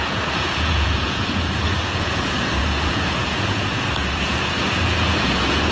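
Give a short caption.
Ocean surf breaking and washing up a sandy beach: a steady rush of waves, with low irregular rumbles of wind on the microphone.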